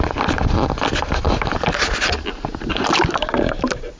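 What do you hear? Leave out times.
Handling noise from a camera held under the lake water: irregular scraping, knocking and muffled water noise in uneven bursts, quieter between them.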